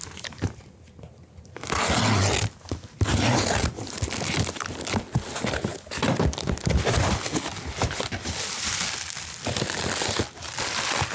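A cardboard shipping box being cut and torn open, with a loud tearing rip about one and a half seconds in, then packing paper crinkling and rustling as it is handled and pulled out of the box.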